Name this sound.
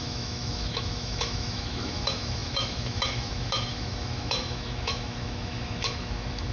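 oil can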